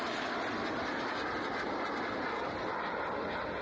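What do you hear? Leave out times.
Steady jet noise from Red Arrows BAE Hawk jets flying past in display, slowly deepening in pitch as they pass.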